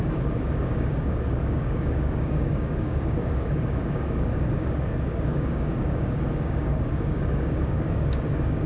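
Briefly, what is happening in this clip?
Diesel freight locomotive idling, a loud steady low rumble heard from on top of the locomotive's hood.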